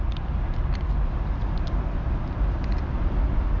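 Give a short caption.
Steady low rumble of city traffic, with faint wet clicks of a cat licking a lickable treat from a squeeze tube held right by the microphone.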